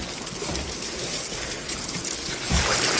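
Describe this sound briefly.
Bicycle rolling over a grassy dirt track: steady tyre and wind noise.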